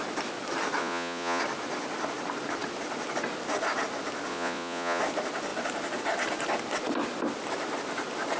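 Montblanc 344 fountain pen's fine nib writing on notebook paper: a faint, intermittent scratching of handwriting strokes, with a couple of sharper ticks about seven seconds in. The nib writes smoothly.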